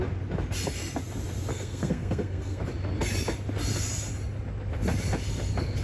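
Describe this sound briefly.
A Class 43 High Speed Train on the move, heard from an open window of one of its coaches: a steady rumble of wheels on rail with frequent irregular clicks over the track.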